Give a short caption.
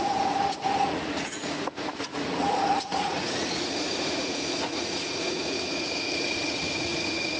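Copper tube cutting and end-forming machine running through its working cycle, a loud steady mechanical noise.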